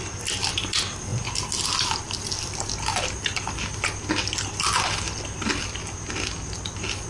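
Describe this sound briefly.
Close-up chewing and biting of battered, deep-fried chicken pakora, with irregular crunches and mouth clicks.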